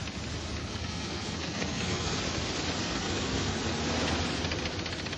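Dense, rushing battle noise, growing louder until about four seconds in, with no separate blasts or shots standing out.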